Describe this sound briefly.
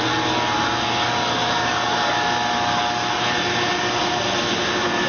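A small-engine handheld leaf blower running steadily, its engine pitch wavering slightly as it blows air over an elephant's hide to clean the dirt off.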